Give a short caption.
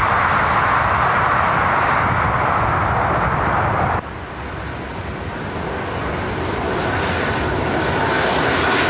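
High-speed ICE trains passing at speed: a steady rushing of wheels on rail and air.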